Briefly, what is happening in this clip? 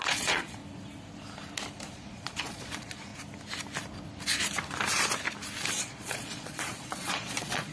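Paper book pages rustling as they are turned by hand, in short, irregular rustles.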